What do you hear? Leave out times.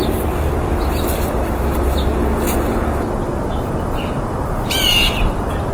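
Outdoor ambience of birds calling on and off.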